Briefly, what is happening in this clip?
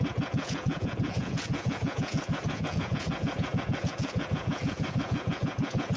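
Engine of a motorized outrigger fishing boat (bangka) running at a steady speed, a loud, fast, even chugging beat.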